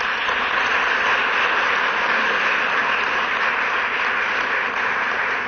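Audience applauding, breaking out all at once and holding steady.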